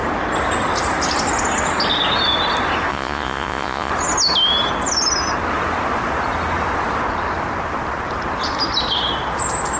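Garden birds singing in short chirping phrases, one with a falling whistle about four and a half seconds in, over a steady outdoor background hiss.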